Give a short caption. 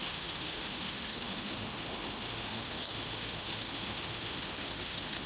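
Slices of pork belly sizzling steadily on a hot grill plate, with faint scattered crackles.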